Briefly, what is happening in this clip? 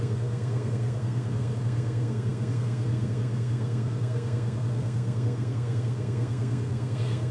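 Steady low mechanical hum from a machine running in the background, with a few light clicks of metal parts being handled.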